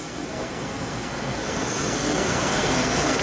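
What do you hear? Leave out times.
Matsuura MC-500V2 CNC vertical machining center running.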